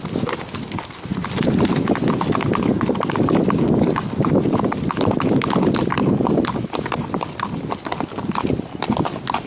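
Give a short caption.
Icelandic horses' hooves clip-clopping on a paved road.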